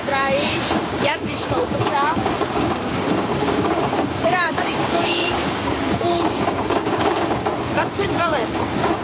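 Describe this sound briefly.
Steel roller coaster train climbing the lift hill, a steady noise of the cars running on the track. Riders' excited voices break in over it a few times.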